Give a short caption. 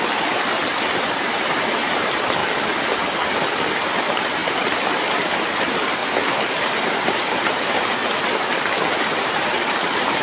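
Steady rushing of running water, an even hiss with no breaks.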